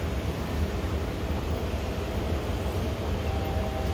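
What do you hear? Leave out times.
Steady low mechanical rumble under the hiss of a large, echoing concourse hall.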